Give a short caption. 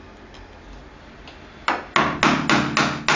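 A wood chisel struck with a mallet, chopping waste out of a dovetail joint.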